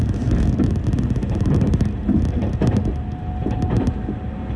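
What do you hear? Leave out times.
Running noise of a moving train heard from inside the passenger car: a steady low rumble of wheels on rail with scattered short knocks and clatter.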